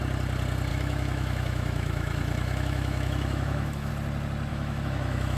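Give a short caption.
Diesel engine running steadily at a low, even speed.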